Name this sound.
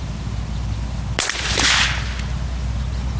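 rifle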